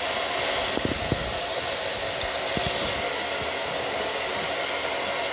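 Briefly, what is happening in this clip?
Steady whooshing of an electric fan-type blower running without change.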